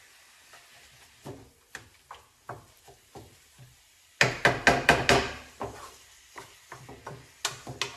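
Wooden spatula knocking and scraping against a frying pan as pork mince is broken up and stirred. Scattered light taps, then a quick run of loud knocks about four seconds in, then a few more taps near the end.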